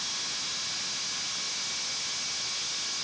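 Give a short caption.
Ilyushin Il-86's Kuznetsov NK-86 turbofan engines running on a ground run: a loud, steady jet whine over a strong hiss.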